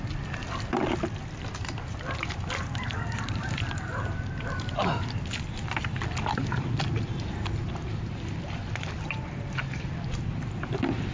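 Wet clicks and squelches of a hand and feet working in soft mangrove mud while digging into burrows, with a few sharper clicks standing out, over a low steady rumble.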